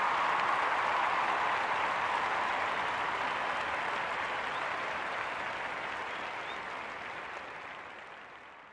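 A crowd applauding, dense and steady, fading out over the last few seconds.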